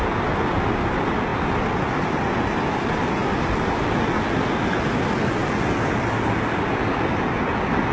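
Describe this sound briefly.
Muddy floodwater rushing in a torrent down a channel: a steady, unbroken rushing noise.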